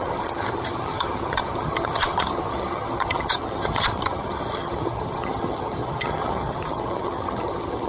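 Dry reed stems cracking and snapping as someone moves through a reed bed: about a dozen sharp clicks, bunched in the first half, over a steady hiss.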